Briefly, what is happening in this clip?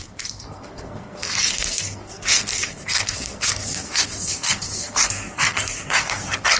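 Scissors cutting through paper.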